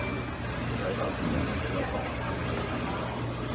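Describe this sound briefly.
Indistinct voices talking, faint, over a steady low hum.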